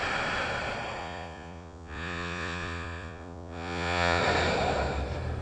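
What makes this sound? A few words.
breathing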